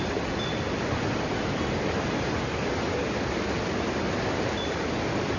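Swollen river in flood rushing over rapids: a loud, steady noise of fast-flowing, churning floodwater.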